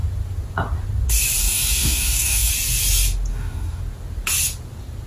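Aerosol spray can misting toward the face in one continuous hiss of about two seconds, starting about a second in.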